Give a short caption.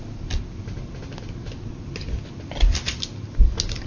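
Foil trading-card pack wrapper being torn open and crinkled.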